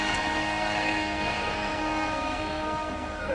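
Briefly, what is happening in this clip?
Engine and propeller of a large 1:2.5-scale Speed Canard SC-01 model airplane running at full power through its takeoff run and climb-out.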